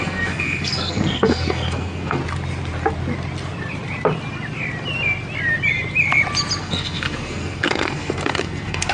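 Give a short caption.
Small birds chirping in the background, in two short spells, over a steady low rumble, with scattered knocks and rustles as goats move about.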